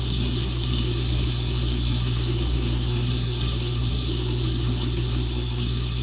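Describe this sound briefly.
Steady low electric hum with a light hiss from a running aquarium filter, unchanging throughout.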